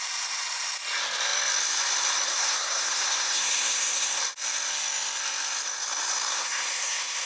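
Shop vacuum running with a loud, steady hiss as it sucks water out of a front-load washer's drain pipe. A lower steady hum comes in after about a second and a half, and the sound briefly drops out near the middle.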